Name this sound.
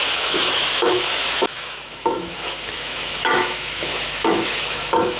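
frying meat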